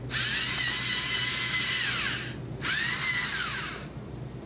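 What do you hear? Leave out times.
Electric servo motors of a LEGO Mindstorms EV3 GRIPP3R robot whining in about fifteen short bursts as it is driven by infrared remote, turning on its tracks and working its claws.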